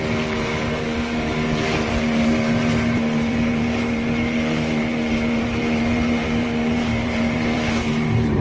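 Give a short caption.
An engine running at a steady speed, its hum holding an even pitch, with wind noise and occasional brief whooshes over it.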